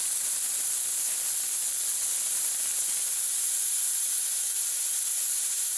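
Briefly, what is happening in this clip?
Oxy-fuel gas cutting torch hissing steadily as it cuts a hole through thick steel plate.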